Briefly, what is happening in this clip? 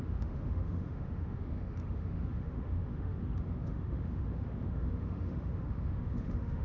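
Rolls-Royce Silver Spirit under way, heard from inside the car: a steady low rumble of engine and road noise.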